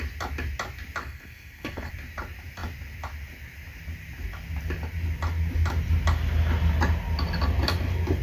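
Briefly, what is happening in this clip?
Hand-turned Phillips screwdriver driving fine-thread screws with washers into the wooden feet of a spinning wheel: many small, irregular clicks and ticks as the screw turns, over a low hum.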